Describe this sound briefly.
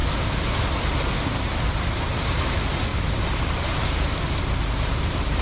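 Boat under way: a steady engine rumble mixed with water rushing past and wind buffeting the microphone.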